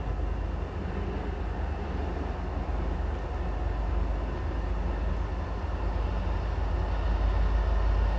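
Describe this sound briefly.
Nohab-built, GM-engined DSB class MZ diesel-electric locomotive approaching and passing, hauling three unpowered IC4 trainsets: a deep diesel engine drone growing steadily louder.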